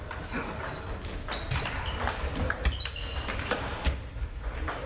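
Table tennis balls clicking off bats and tables in a doubles rally, a string of short sharp hits echoing in a large sports hall, with a low murmur of voices in the background.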